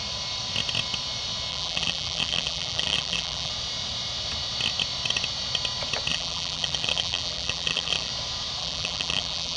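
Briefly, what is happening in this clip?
A 1994 IBM Travelstar DHAA-2405 2.5-inch hard drive spins with a steady high-pitched whir while its heads seek in repeated bursts of rapid clicking chatter, reading Windows 95 as it boots.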